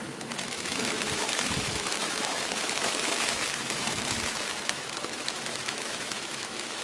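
Blizzard ambience: an even hiss of wind and driven snow, with faint crackles throughout.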